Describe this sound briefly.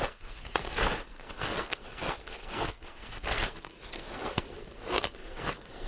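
Biting and chewing a frozen chunk of colourful shaved ice: a dense, unbroken run of crisp crunches.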